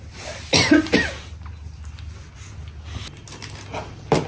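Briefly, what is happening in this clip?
Coughing.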